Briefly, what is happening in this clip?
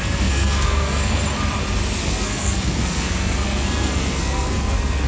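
Heavy diesel engine of earth-moving machinery running continuously with a deep, low rumble that swells and eases a little over time.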